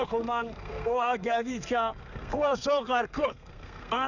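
Speech: a man talking into a handheld interview microphone, in short phrases with brief pauses.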